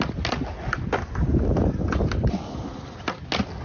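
Skateboard wheels rolling on smooth concrete, with scattered clicks from the board. About two-thirds in the rolling drops away, and near the end two sharp clacks come as the board gets onto a ledge.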